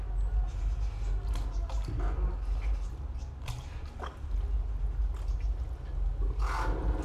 berlin: eichenstraße - the city, the country & me: squeaking boat
squeaking ship, waves lapping against the quay wall, passing motorboats
the city, the country & me: october 5, 2014